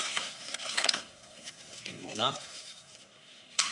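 Hand ratchet clicking rapidly for about a second as it turns the nut holding the diesel fuel filter's bracket, then a short voice sound midway and a sharp click near the end.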